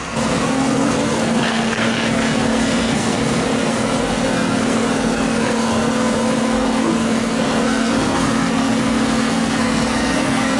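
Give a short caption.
Steady drone of a large engine running, with a constant low hum.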